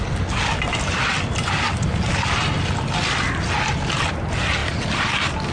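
Hands mixing crab pieces into a wet masala: repeated squishing, scraping strokes, about one or two a second, over a steady low hum.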